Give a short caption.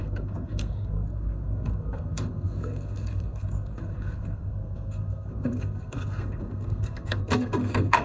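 Hands handling parts inside an open server chassis.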